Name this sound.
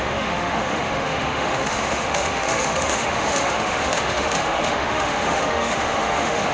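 train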